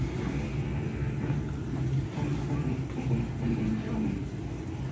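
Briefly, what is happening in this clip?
A low, steady rumble of background noise with no distinct sounds standing out.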